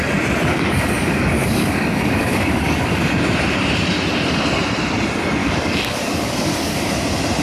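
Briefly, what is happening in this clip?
Freight cars (tank cars, covered hoppers and gondolas) rolling past close by: a steady loud rumble and clatter of steel wheels on the rails.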